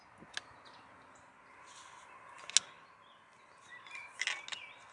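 A few sharp metallic clicks and taps from a metal tool working on the OMC sterndrive's transom mounting, the loudest a single crisp click about three seconds in and a quick cluster near the end. Faint bird chirps in the background.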